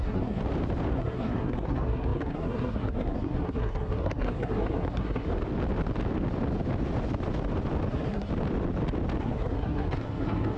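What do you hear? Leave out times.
Wind rushing over the microphone of a moving vehicle, with its steady road and engine noise underneath.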